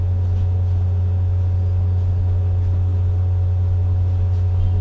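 Steady low hum at an even level, with a few faint steady higher tones above it; no other sound stands out.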